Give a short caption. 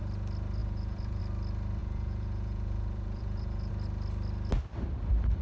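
Over a steady low background.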